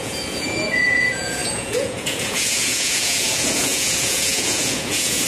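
Steady hiss of compressed air from a pneumatic fixture. It starts about two seconds in, breaks off briefly near the end and starts again, over a low rumble of factory machinery.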